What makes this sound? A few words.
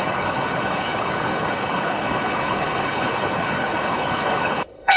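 crow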